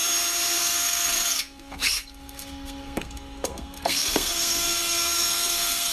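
Cordless drill backing screws out of a window-shade mounting bracket: the motor whines at a steady pitch for about two seconds, stops, gives one short spin, then runs again for about two seconds before winding down near the end.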